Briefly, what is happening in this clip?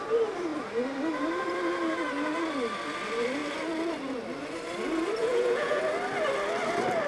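Electric motors and gear trains of 1/10-scale RC crawler trucks (an Axial SCX10 II and a Traxxas TRX-4) whining, the pitch rising and falling over and over with the throttle as they crawl over rocks.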